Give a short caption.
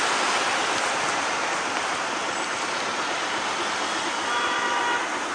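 Road traffic passing.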